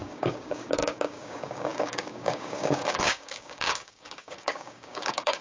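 Knife cutting and scraping through packing tape on a cardboard shipping box: irregular scratchy cuts, rips and sharp clicks, loudest about three seconds in.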